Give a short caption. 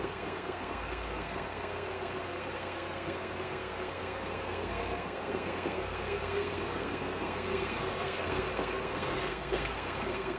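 Cat D6K crawler dozer's six-cylinder diesel engine working under load, with its steel tracks clattering.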